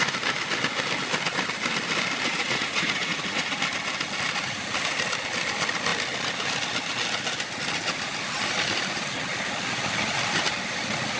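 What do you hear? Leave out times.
Band saw running and cutting through wooden boards, a steady, dense saw noise.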